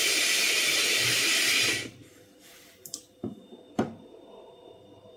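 Long draw on a Vaporesso Luxe XR pod vape fired at 60 watts: a steady, close hiss of air pulled through the pod and coil for about two seconds, then it cuts off. A fainter breath-out of vapour follows, with a few small clicks.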